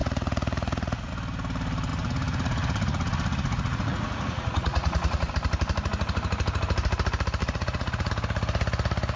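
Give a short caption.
Single-cylinder diesel engine of a công nông two-axle-drive farm tractor, running with a fast chugging beat, its revs rising and falling several times.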